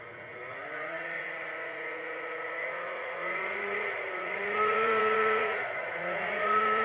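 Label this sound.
snowmobile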